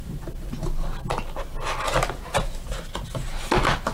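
Cardboard trading-card master box being opened and the mini-boxes inside handled: faint rubbing and sliding of cardboard with a few soft knocks, the loudest near the end.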